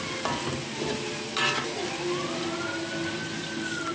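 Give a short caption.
A metal spatula scrapes and clanks against a steel wok while the banana blossom stir-fries with a sizzle.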